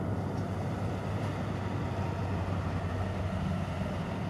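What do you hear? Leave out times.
Crown Sumo rice combine harvester running steadily as it cuts standing rice: a continuous engine hum under the noise of the machinery.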